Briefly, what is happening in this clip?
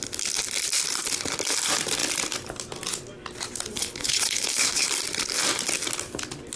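Foil wrappers of 2021 Topps Pro Debut baseball card packs crinkling and tearing as packs are ripped open one after another.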